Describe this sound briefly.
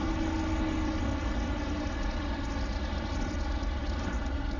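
Ducati Monster R's V-twin engine running steadily while the motorcycle slows from about 50 mph, with heavy wind rumble on the microphone.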